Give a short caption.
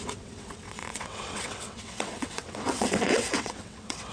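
Origami paper being folded and creased by hand: scattered crisp crinkles, rustles and sharp paper snaps as folds are pressed flat.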